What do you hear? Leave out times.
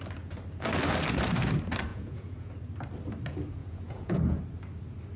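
Brown kraft packing paper crinkling and rustling loudly in two bursts as cats pounce and scramble in it.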